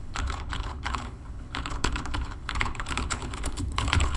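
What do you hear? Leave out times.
Fast, continuous typing on an MK870 custom mechanical keyboard, with dense keystroke clicks broken by a few short pauses.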